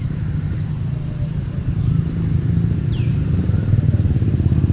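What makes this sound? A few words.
rumble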